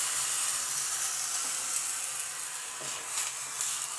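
Water just added to a hot spice tempering in a small aluminium pan, sizzling and hissing loudly and slowly dying down. A metal spoon stirs the pan near the end.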